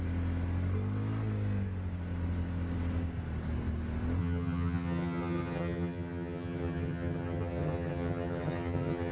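Polaris Ranger side-by-side engine pulling down a gravel road, heard from inside the cab. Its pitch rises twice as it speeds up, about a half and four and a half seconds in, then settles into a steady run.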